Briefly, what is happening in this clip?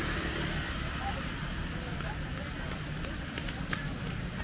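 Outdoor street ambience beside a beachfront road: a steady low rumble of road traffic with indistinct voices of people nearby.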